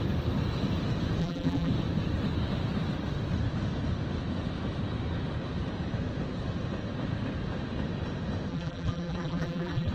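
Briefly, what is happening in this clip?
Freight cars of Norfolk Southern train 62V rolling past at a steady speed. Their steel wheels keep up a steady rumble on the rails.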